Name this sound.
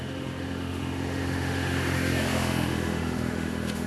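vehicle engine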